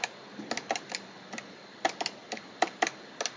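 Plastic keys of a desk calculator being pressed one after another: about a dozen short, light clicks at an uneven pace as a total is keyed in.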